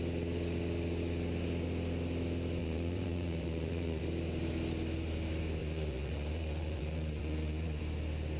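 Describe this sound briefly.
Piston engine and propeller of a high-wing single-engine light aircraft droning steadily in flight, heard inside the cabin.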